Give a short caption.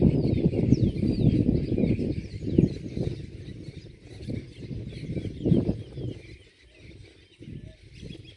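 Several birds chirping and calling throughout, with many short rising and falling whistled notes. A low rumbling noise comes and goes.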